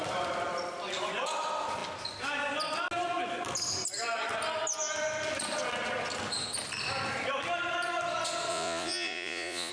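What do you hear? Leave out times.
Basketball being dribbled on a gym floor during a game, with players' voices echoing in a large hall.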